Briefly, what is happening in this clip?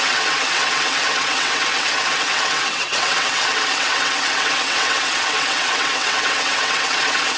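Power Wheels ride-on toy car's electric drive motors and plastic gearboxes whirring and grinding steadily as it spins its wheels in place in a burnout.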